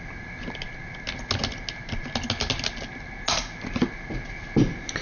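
Typing on a computer keyboard: a quick run of light key clicks, with two louder key strikes about three and a half and five seconds in.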